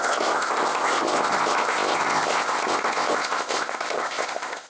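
Audience applauding: many overlapping hand claps in a steady stream, cut off suddenly near the end.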